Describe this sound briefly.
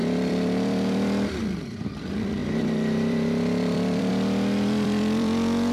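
Ducati Panigale V4 SP2's V4 engine through an Akrapovic slip-on exhaust, heard on the move as the rider works the throttle.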